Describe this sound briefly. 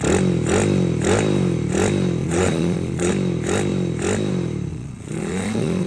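Honda 67-type single-cylinder four-stroke motorcycle engine, built with a small 49 mm bore and a stroked crank, running on a test stand. The throttle is blipped again and again, so the revs rise and fall back: short quick blips mixed with several longer revs.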